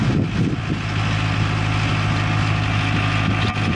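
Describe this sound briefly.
Farm tractor engine running steadily at a constant pitch while pulling a hay tedder through cut hay.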